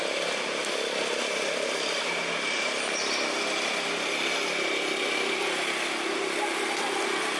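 Steady drone of an engine running without let-up, a low hum with a faint higher whine above it.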